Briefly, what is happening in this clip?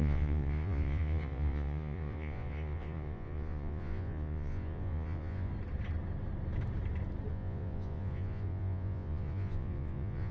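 Scania K320UB city bus's rear-mounted diesel engine droning under way, heard from inside the cabin with road noise and light rattles.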